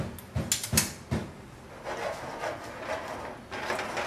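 A metal sauté pan of pasta in cream sauce is jerked back and forth on a gas range's iron grate. It knocks in a quick even run of four thumps, about two and a half a second, then gives way to a softer continuous scraping and rattling as the pan keeps moving.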